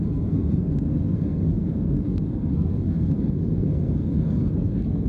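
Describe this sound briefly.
Boeing 737-700's CFM56-7 turbofan engines at takeoff thrust, heard inside the cabin: a loud, steady noise weighted to the low end, running through the takeoff roll and into the climb after liftoff.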